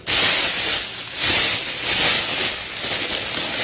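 Thin plastic bag crinkling and rustling as it is handled and pulled open, starting about a third of a second in and going on in uneven surges.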